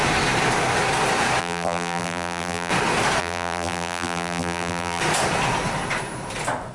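Genie garage door opener raising a newly installed insulated steel sectional door, its panels lined with sound deadening. It runs with a steady noise and stops shortly before the end; to the owner it is pretty quiet.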